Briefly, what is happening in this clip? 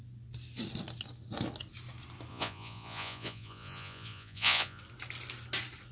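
Football trading cards handled by hand: a string of scattered snaps and flicks as card stock is riffled, squared up and slapped down, over a steady low hum.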